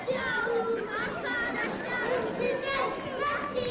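Many children's voices at once, overlapping and continuous.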